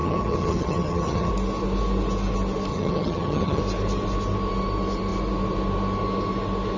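A steady low hum with a thin, constant high whine, a machine-like room drone, with a few faint clicks as two plastic wall chargers are handled.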